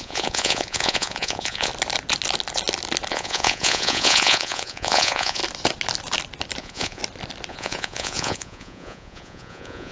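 Foil wrapper of a Topps baseball card pack being torn open and crinkled by hand, an irregular run of crackles and rips that stops near the end.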